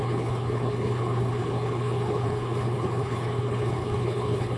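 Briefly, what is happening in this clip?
Microwave oven running with a steady electrical hum and fan noise while its turntable turns a cup of instant ramen.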